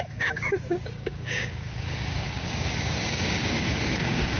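Rushing seaside surf and wind noise, swelling to its loudest about four seconds in and then easing, after a brief voice at the start.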